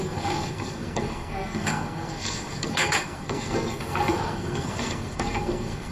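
A spoon stirring and scraping through thick tomato sauce in a stainless steel saucepan, with two sharp clinks about two and a half seconds in.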